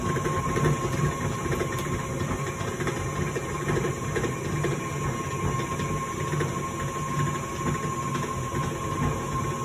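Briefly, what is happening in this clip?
Electric tilt-head stand mixer running steadily with its paddle beater, creaming butter and sugar: a steady motor whine over a low hum and the churn of the mix in the steel bowl.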